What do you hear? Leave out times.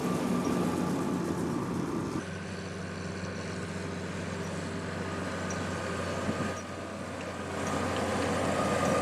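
John Deere tractor engine running under load while pulling a McHale V660 round baler, with the baler's machinery working and a steady high whine over the engine. The sound shifts abruptly a few times.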